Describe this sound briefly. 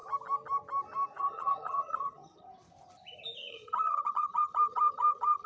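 Male zebra dove (perkutut) singing.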